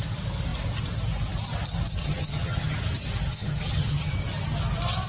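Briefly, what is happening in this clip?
Outdoor ambience of short, very high-pitched chirps in small quick clusters over a steady low rumble.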